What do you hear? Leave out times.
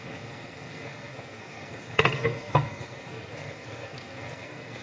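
Knife blade scraping and knocking against a paper plate as chopped meat is slid off it onto tortillas.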